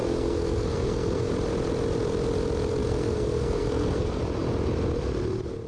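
Tillotson 212cc single-cylinder engine on a mini bike, governor removed and a newly tuned Tillotson TCT carburetor fitted, running at a steady speed under load, with wind noise on the microphone. The sound fades out near the end.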